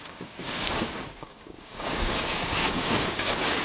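Hushed, breathy whispering in two stretches, a short one about a second in and a longer one from about halfway.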